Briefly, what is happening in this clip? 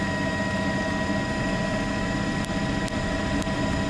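Helicopter engine and rotor noise: a steady, loud drone with several high whining tones held at a constant pitch.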